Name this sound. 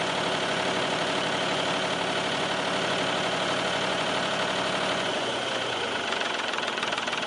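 tractor engine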